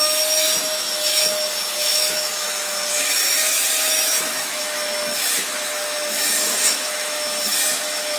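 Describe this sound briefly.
A Hoover vacuum cleaner running steadily with a constant high whine, its hiss swelling and fading at irregular moments as it is run over a cat's coat.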